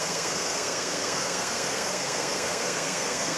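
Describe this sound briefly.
Eurocopter EC135 air-ambulance helicopter running on the ground with its rotor turning: a steady high turbine whine over a constant rushing of rotor and downwash.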